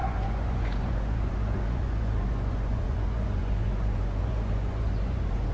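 Steady wind rumble and hiss on the microphone, with a short high call right at the start.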